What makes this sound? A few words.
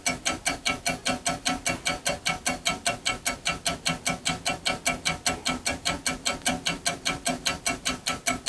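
ticking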